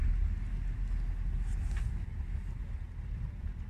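Wind buffeting the microphone over the low sound of a tram-train slowly approaching in the distance, with a brief click about halfway through.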